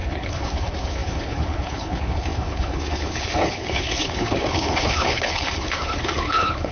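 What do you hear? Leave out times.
Ruston Bucyrus 19-RB cable-operated face shovel working: its engine runs steadily under load, with sharp metallic knocks from the machinery.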